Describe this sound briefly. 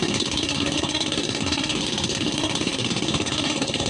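Outrigger fishing boat's engine running steadily.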